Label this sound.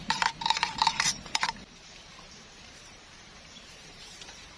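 spoon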